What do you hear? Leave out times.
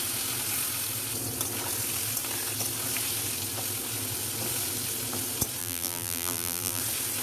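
Small whole fish frying in hot oil in a wok.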